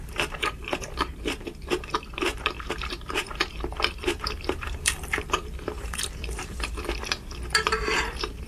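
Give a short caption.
Close-miked wet handling of shrimp in butter sauce: gloved fingers squishing, peeling and dripping sauce-soaked shrimp, a metal spoon clinking and scraping in a glass baking dish, and some chewing. The sound is a dense run of short clicks and splats.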